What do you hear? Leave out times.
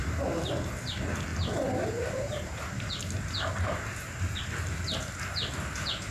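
A mongoose chewing and mouthing a piece of fried tofu on a wire-mesh cage floor.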